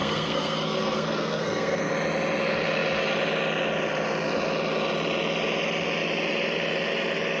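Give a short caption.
Scale RC crawler truck driving. The onboard sound module plays a simulated truck engine note through its small speakers, steady in pitch, while the brushed electric drive motor and gears whine higher, the whine gliding up and down with speed.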